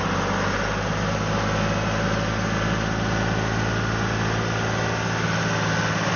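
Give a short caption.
John Deere 5320 tractor's 2.9-litre four-cylinder PowerTech diesel running steadily as the tractor is driven about. Its engine speed shifts a few times.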